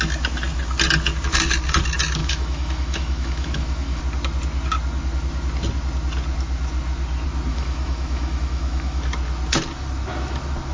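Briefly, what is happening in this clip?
Scattered small clicks and rattles of hand tools and electrical wire being handled: a wire stripper stripping insulation and wires pushed into Wago lever connectors.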